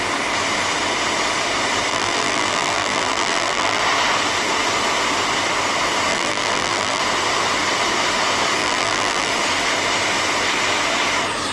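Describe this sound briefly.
Hot-air rework station blowing steadily on a phone's power-amplifier (PFO) chip during reballing and fitting: a rushing air noise with a faint steady whine.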